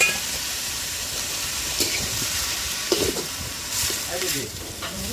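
Chopped greens sizzling in hot oil in a black kadai, a steady hiss, while a metal spatula stirs them, scraping and clicking against the pan several times.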